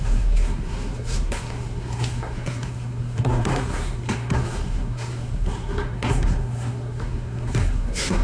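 Shrink-wrapped cardboard card boxes being handled and stacked on a table: scattered soft knocks and taps as they are set down, the loudest about three seconds in, over a steady low hum.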